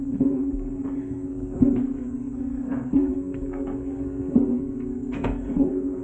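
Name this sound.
clock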